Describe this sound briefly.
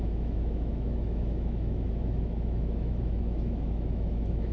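Interior of a city bus, probably a double-decker.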